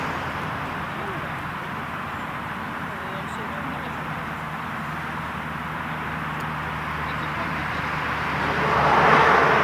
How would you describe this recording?
Cars going away from the parking, other cars and trucks passing by on the road, sunny windy day. Tech Note : Sony PCM-D100 internal microphones, XY position.